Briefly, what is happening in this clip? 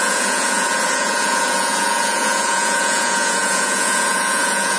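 Thread rolling machine running, its two dies rolling thread onto a long steel rod: a steady mechanical hiss with a constant whine.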